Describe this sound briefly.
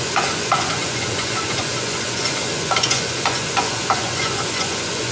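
Wooden spoon stirring and scraping a spice mixture as it dry-roasts toward brown in a frying pan, over a steady hiss.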